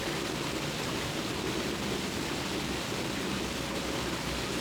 Soundscapes > Nature
Audio taken from thundershowers recorded from my condo's deck over a span of two days (6/30-7/1/25). The June recording had a mild thundershower with only one decent rumble of thunder and light rain. I used 7 1/2 minutes of that recording and I blended it in with a longer, and more eventful, thunderstorm taken the next day. That storm had a little more thunder, some wind driven rain, a few sounds of my rain soaked wind chimes. Recorded with a Zoom H-6 Essential recorder. Edited with AVS Audio software.